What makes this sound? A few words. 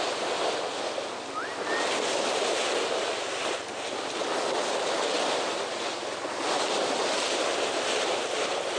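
bow wave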